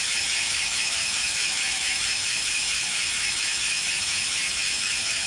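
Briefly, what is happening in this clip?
Novatec D042SB three-pawl rear hub freewheeling: a fast, steady buzz of pawl clicks as the spinning rear wheel coasts, after about 400 km of use.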